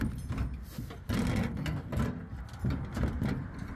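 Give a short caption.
Irregular knocks and rattles of a compact tractor's sheet-metal bonnet being handled and opened to get at the engine.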